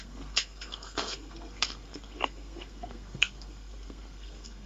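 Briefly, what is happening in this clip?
Close-miked chewing and biting of two people eating chicken feet and french fries by hand: a continual, irregular run of sharp mouth clicks and smacks.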